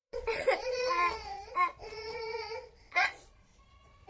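A young girl crying: a long drawn-out wail with a brief break in the middle, then a short sharp sob about three seconds in.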